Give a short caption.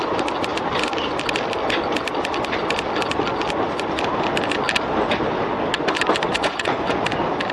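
Indian Railways passenger train running at speed, heard from an open coach door: a steady rumble and rattle of wheels on rail, with frequent sharp clicks and clacks.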